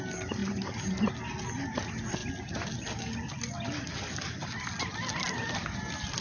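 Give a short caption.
Outdoor sounds during a walk: short knocks that fit footsteps on pavement, over a steady noisy background with faint voices and occasional animal calls.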